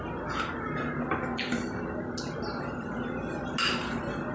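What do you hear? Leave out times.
Metal spoon and fork clinking against a ceramic plate: a few scattered light clinks.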